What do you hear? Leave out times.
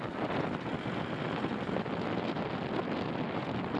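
Steady wind rush on the microphone of a camera mounted outside a moving car, mixed with the car's tyre and road noise.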